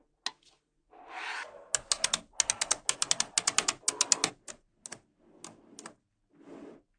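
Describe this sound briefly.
Small magnetic metal balls clicking and snapping together as they are stacked and pressed into shape by hand: scattered single clicks, with several runs of quick clicking and rattling where many balls snap on at once.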